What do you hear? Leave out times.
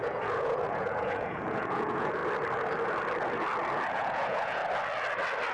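Delta-wing fighter jet's engine noise as it flies a display pass, a steady loud roar.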